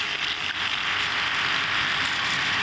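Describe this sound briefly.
Road and wind noise from a moving vehicle: a steady rush of wind on the microphone over the vehicle's running.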